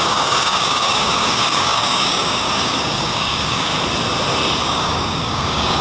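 Twin jet engines of an Airbus A320-family airliner rolling along the runway: a steady, loud rushing noise with no breaks.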